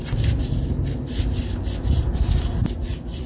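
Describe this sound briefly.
A gloved hand rubbing and scraping against the air filter and its housing while turning the small retaining nut down by hand. The scraping is uneven, with a few light clicks.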